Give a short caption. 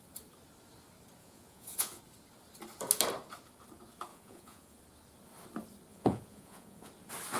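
Scattered clicks, knocks and a short scrape of tools and parts being handled on a workbench.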